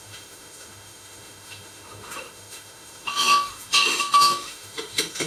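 A metal utensil clinking and scraping against an aluminium cooking pot, in a burst of about a second and a half starting a little past halfway, with a ringing metallic tone.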